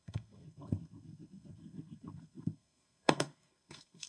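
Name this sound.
fingerboard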